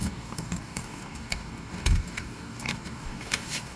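A bunch of keys jingling, with small metallic clicks as a door lock is worked, and one dull thump about two seconds in.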